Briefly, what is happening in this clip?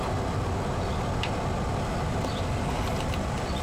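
Steady loud rumbling noise throughout, with scattered light clicks and knocks of plastic interior trim and clips being handled.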